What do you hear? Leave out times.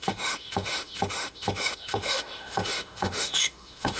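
A cleaver cutting boiled meat on a wooden chopping board.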